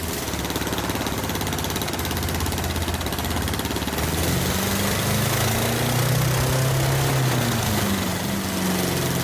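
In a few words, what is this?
lawn mower engine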